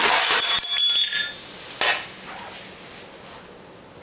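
Close handling noise: a loud second and a half of rustling and clinking clatter, then a single sharp click about two seconds in, after which it goes much quieter.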